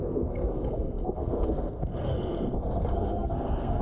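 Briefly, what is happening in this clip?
Water rushing and wind buffeting the microphone of a mouth-mounted GoPro while surfing.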